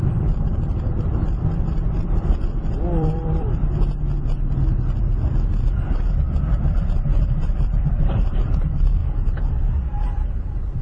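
Steady road and engine rumble inside a car driving at highway speed, recorded by a dashcam microphone. A brief pitched, voice-like call comes in about three seconds in.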